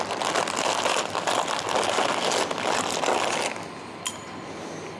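Crinkling, rustling handling noise for about three and a half seconds, stopping suddenly, then a single sharp click a little later.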